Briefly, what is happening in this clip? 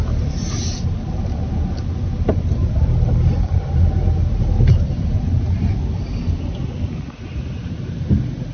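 Low, steady rumble of a car's engine and tyres heard from inside the cabin while driving slowly, with a few sharp clicks scattered through it.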